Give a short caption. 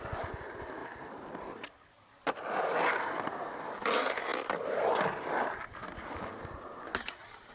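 Skateboard rolling and carving through a concrete bowl, wheels on concrete.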